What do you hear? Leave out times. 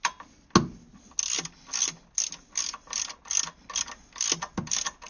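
Hand ratchet wrench clicking in quick, even strokes as fasteners in a VW T4 1.9 TD engine bay are turned, with a few heavier knocks of metal.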